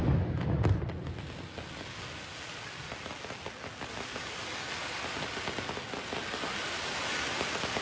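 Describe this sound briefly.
Fireworks display.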